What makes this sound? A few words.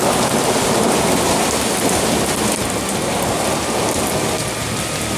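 rain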